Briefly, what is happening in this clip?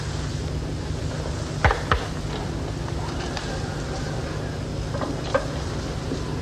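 Steady hiss and low hum of an old television recording, broken by a few light taps.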